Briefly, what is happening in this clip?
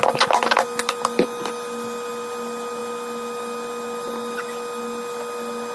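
A steady electrical hum.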